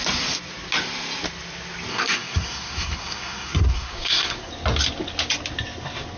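A string of separate knocks, clicks and clunks of hard objects being handled, the loudest about three and a half and four and a half seconds in, over a faint steady hum.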